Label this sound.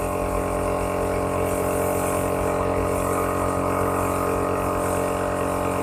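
electric motor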